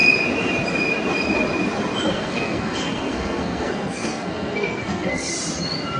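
New York City subway train rolling into a station and slowing, its wheels rumbling on the rails, with short high-pitched metallic squeals coming and going throughout and a longer squeal near the end.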